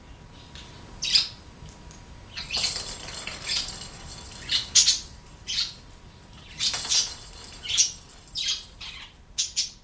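Budgerigars giving short, sharp chirps and squawks, about a dozen scattered irregularly, some in quick pairs.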